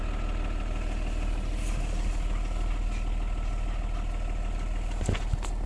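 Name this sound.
car engine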